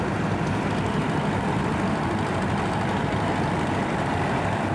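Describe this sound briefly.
Vintage farm tractor engines running steadily at close range.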